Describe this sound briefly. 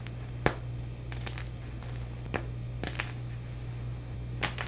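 Blocks of plain white gym chalk being crushed and snapped by hand: irregular sharp cracks and crunches over a soft, powdery crumbling rustle, with a steady low hum underneath.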